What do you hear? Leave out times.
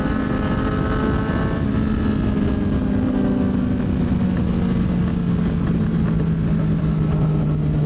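Yamaha MT-09's three-cylinder engine through a Yoshimura R55 slip-on exhaust, riding under way. The revs rise and fall.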